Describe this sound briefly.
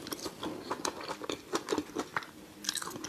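A person chewing spicy raw prawns, with many small, irregular crunches and crackles throughout.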